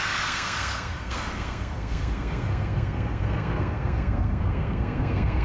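Compressed air hissing loudly from a railway locomotive's air system, cutting off about a second in with a short puff just after. A steady low rumble follows and grows a little louder.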